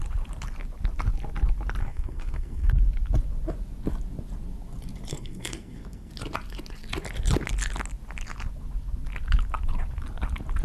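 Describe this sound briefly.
A dog eating sweet potato, black beans and shredded cheese off a tabletop, close-miked: irregular wet chewing, mouth smacks and licking, heard as scattered sharp clicks with a few louder bursts of bites.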